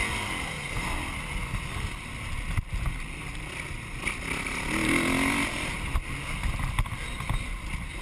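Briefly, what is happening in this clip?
Motocross dirt bike engine revving up and falling off again and again around the track, with its pitch rising and dropping, under a rush of wind noise on the microphone.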